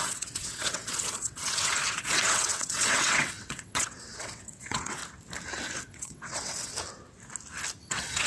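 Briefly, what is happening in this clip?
Gloved hand smearing wet clay mud onto rough stone: an irregular run of gritty scraping and crunching strokes, with a few sharp clicks of grit.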